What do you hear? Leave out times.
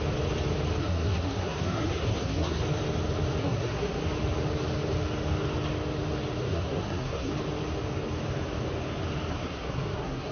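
Coffed SR5 5 kg drum coffee roaster running, a steady mechanical hum with one constant tone.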